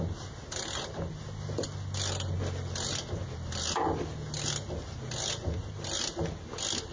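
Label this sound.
ratchet wrench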